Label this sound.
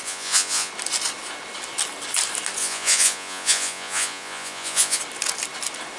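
tissue paper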